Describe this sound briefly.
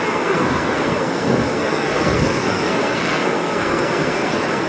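Airbus A319 jet airliner's engines running as it rolls along the runway after landing: a steady rushing noise with a faint high whine.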